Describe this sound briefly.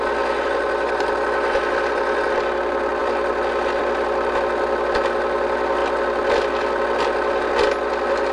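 8mm movie projector running steadily: an even mechanical whir with a held hum, unchanging throughout, with a few faint clicks.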